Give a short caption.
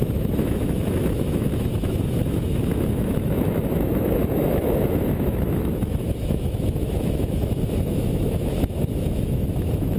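Steady, loud wind rush buffeting the microphone of a camera mounted on a hang glider's wing in flight, from the airflow at flying speed.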